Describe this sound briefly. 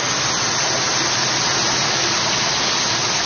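Steady hiss of water spraying as a fine mist from a garden hose sprayer watering a young catalpa tree.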